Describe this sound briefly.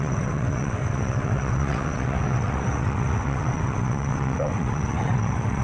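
Steady low hum with a hiss and a faint, steady high-pitched tone.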